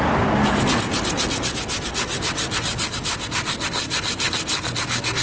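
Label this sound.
brush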